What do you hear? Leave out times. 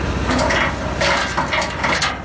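Tractor engine running a tractor-mounted wood chipper, a steady low hum.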